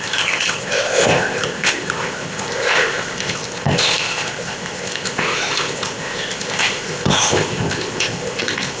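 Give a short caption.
Chopsticks and a spoon clicking and scraping against a ceramic bowl of fried noodles, with scattered eating sounds, over a steady low hum.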